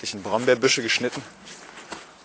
Erinnerungsspaziergang am Mühlenbach
Ein Erinnerungsspaziergang, dessen Eindrücke direkt festzuhalten versucht wurden. Orte der Kindheit sind melancholische Orte, wenn man sie wieder aufsucht, sie verursachen jene Unruhe, sich nicht mehr sicher zu sein. So hält man sich an Bildern fest, denen man Ewigkeit zuschreiben möchte, aber meistens sieht dort alles schon ganz anders aus.
Bonn, Germany, 20 December 2010